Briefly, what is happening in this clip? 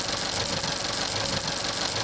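A steady, fast mechanical rattle over a hiss.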